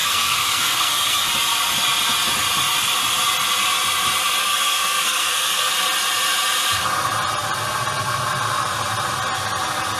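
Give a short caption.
SR U class 2-6-0 steam locomotive 31806 hissing steam steadily as it moves slowly along the track.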